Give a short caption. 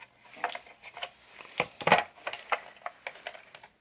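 A plastic toy doll being handled and worked free of its packaging: a string of small clicks, taps and rustles.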